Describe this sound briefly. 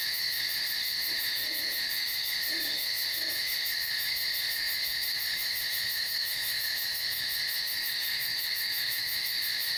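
Steady chorus of night insects trilling without a break. A faint owl hoots in short series of about three low notes.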